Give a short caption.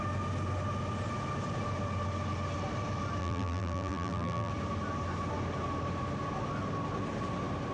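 Freight train of autorack cars rolling past, a steady rumble and clatter of wheels on rail.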